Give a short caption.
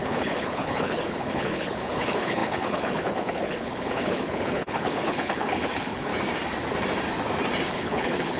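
Empty coal hopper cars rolling past at track speed: a steady rolling rumble and rattle of steel wheels on rail, with repeated clicks as the wheels pass over the track.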